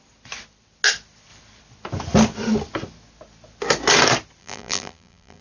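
Objects being handled and set down: a sharp click, then several short clattery bursts of knocking and rattling, the loudest near the end.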